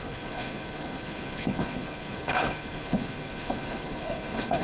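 Small clicks and taps of spinning-reel drag washers being set down one at a time on a paper towel over a wooden table, about six spread over a few seconds, over a steady hiss.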